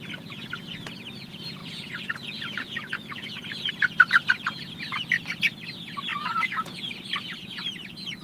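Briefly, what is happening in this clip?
A flock of young Jawa Super (joper) chickens calling and clucking continuously.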